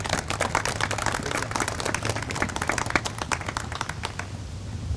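Audience clapping, the individual claps distinct, dying away about four and a half seconds in.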